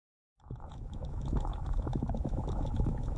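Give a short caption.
Muffled low rumbling and crackling of water and handling noise on a camera's waterproof housing held underwater.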